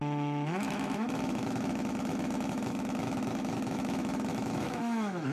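Ford Fiesta R5 rally car's 1.6-litre turbocharged four-cylinder engine. About a quarter second in it revs up and is then held at steady high revs at the start line. About five seconds in the revs dip and climb again as the car launches away.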